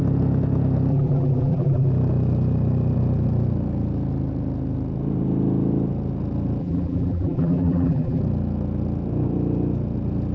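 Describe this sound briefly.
KTM 1290 Super Adventure S V-twin engine with an aftermarket exhaust, under a rider's throttle: the revs climb several times, each time dropping sharply when the throttle closes.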